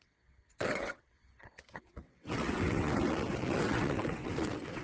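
Hollow plastic ball-pit balls clattering and rustling against each other as a hand digs through them. A short rattle about a second in, then continuous clattering from about two and a half seconds in.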